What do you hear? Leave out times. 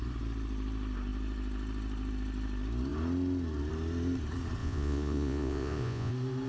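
Kawasaki Ninja 636 sport motorcycle's inline-four engine while ridden at low speed.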